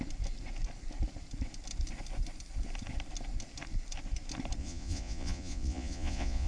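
Mountain bike rattling and knocking as it rides over a rough dirt singletrack: a dense, irregular stream of clicks and knocks over a low rumble.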